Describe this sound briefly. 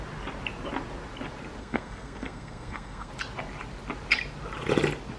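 A person eating seafood ramyeon: chewing, a few longer slurps of noodles and broth, and light clicks of chopsticks and spoon against the bowl.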